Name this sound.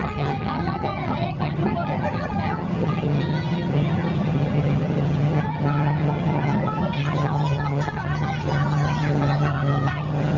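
crowd voices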